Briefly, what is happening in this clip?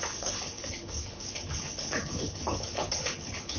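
Metal balloon whisk beating thick crêpe batter in a glass bowl: a fast run of clicks and scrapes as the wires strike the bowl.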